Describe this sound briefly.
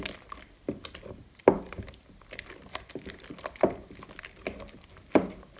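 A silicone spatula stirs sticky blue glitter slime as the glue thickens with activator.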